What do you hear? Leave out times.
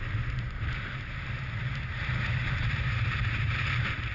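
Snowboard riding downhill: wind rushing over the camera microphone with a low rumble, mixed with the board's edge hissing and scraping over packed snow.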